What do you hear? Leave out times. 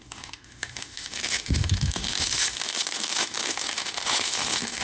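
A few light clicks and taps of cards being handled.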